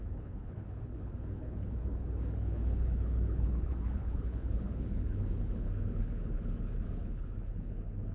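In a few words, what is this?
traffic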